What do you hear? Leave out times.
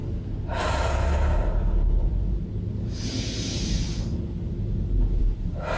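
A woman taking slow, deep breaths.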